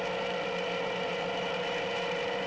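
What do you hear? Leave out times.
Seven-inch long-range FPV quadcopter in flight: its brushless motors and propellers make a steady, loud multi-tone whine, heard from on board.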